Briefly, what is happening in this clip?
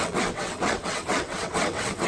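Hand backsaw cutting walnut against a sawing guide.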